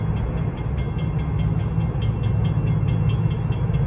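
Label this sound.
crossing bell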